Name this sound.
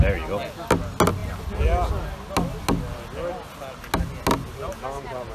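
hand drum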